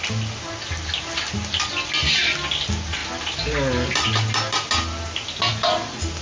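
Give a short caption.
Metal spatula scraping and clinking against a wok and a wire spider strainer while fried chicken pieces are lifted out of hot oil, which keeps sizzling.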